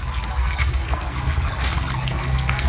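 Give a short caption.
Steady trickling and splashing of water in a shallow eel tank, over a low rumble that swells at times.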